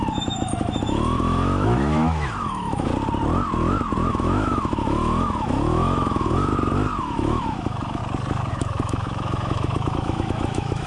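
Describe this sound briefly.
TRS trials motorcycle engine revved in short throttle blips at walking pace, its pitch rising and falling with each blip.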